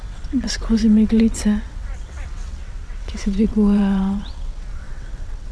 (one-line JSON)
{"title": "walking poems, Slovenia - walking poems", "date": "2012-09-02 18:24:00", "description": "late summer ambience while walking the poem", "latitude": "46.43", "longitude": "15.66", "altitude": "264", "timezone": "Europe/Ljubljana"}